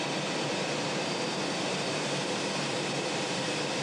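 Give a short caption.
Steady jet engine and air noise heard from inside the cockpit of a two-seat A-4 Skyhawk in flight: an even hiss with faint steady whines, unchanging throughout.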